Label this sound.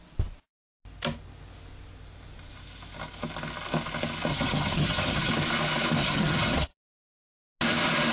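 kettle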